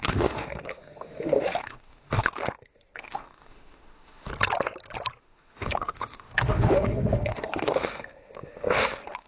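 Seawater splashing and gurgling around a camera at the surface, in irregular bursts as it dips in and out of the water.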